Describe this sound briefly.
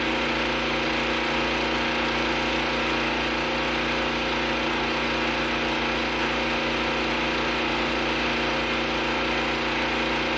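Pressure washer engine running steadily.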